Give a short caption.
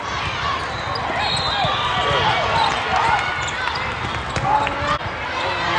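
Volleyballs being struck in a rally, several sharp smacks of ball on hands and arms, over a steady din of many voices talking and calling in a large, echoing sports hall.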